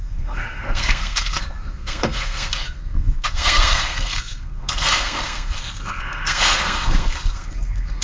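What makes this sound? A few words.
rake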